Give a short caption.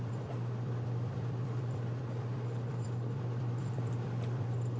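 A steady low hum over an even hiss, with a few faint ticks and scuffs from two kittens play-wrestling on a denim-covered lap.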